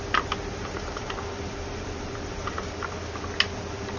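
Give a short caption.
Akai reel-to-reel tape deck fast-winding tape from one reel onto the other: a faint steady hum with a few light ticks.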